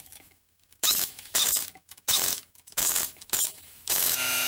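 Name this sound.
air wrench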